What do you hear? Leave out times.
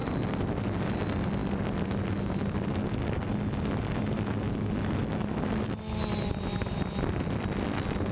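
Quadcopter's electric motors and propellers spinning steadily while it sits on the ground, close to the microphone, with the propellers' wind on the microphone.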